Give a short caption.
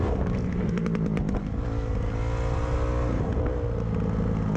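Dirt bike engine under way, revving up through the gears: the note climbs several times and drops back at each shift.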